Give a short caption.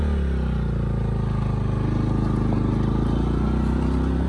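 Bajaj Pulsar NS200 motorcycle engine pulling away. It cuts in suddenly.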